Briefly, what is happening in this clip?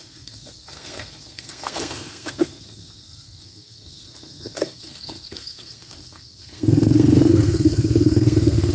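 Irregular knocks, scrapes and frond rustling as a long pole harvesting tool jabs at the stalks of an oil palm's fruit bunches.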